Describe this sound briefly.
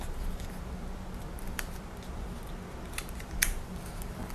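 Cardstock being handled.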